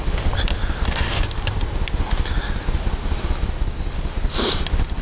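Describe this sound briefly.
Steady low rumble of wind and handling noise on a handheld camera's microphone while walking through grass, with a few short breathy rushes.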